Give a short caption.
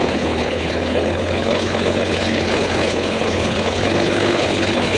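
Single-cylinder four-stroke ATV engine running while riding along a dirt trail.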